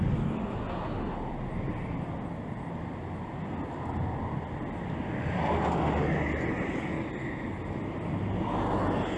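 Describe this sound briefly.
Urban street traffic.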